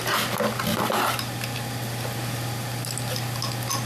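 A handful of hard clicks and knocks, hermit crab shells clacking against each other and the cardboard box as they are handled, mostly in the first second or so, with a few fainter ticks later and one near the end. A steady low hum runs underneath.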